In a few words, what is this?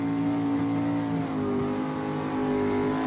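truck engine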